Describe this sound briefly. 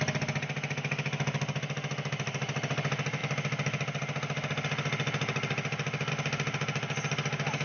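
A machine's motor or engine running steadily, with a fast, even pulsing drone.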